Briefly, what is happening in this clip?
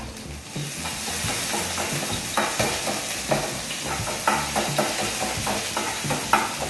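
Chopped green chillies, ginger and garlic frying in hot oil with mustard seeds in a non-stick pan, stirred with a spatula.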